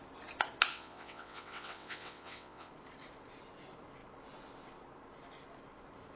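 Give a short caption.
Sharp clicks and light rattling as the parts of a toy gel ball blaster's magazine are pulled apart and handled.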